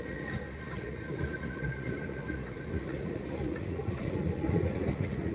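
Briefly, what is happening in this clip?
Passenger train coaches rolling past at speed.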